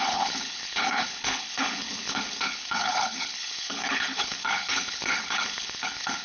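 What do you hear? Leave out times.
Spatula stirring and scraping chopped onions and garlic frying in desi ghee in a pan, over a steady sizzle.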